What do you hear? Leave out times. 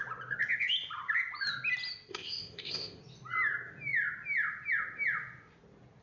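Caged white-rumped shamas singing loudly: varied whistled phrases with glides, trills and fast runs of repeated notes, phrase after phrase with short gaps.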